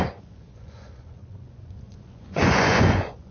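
A man breathing hard while doing barbell squat reps: two loud breaths, one at the start and one about three seconds later.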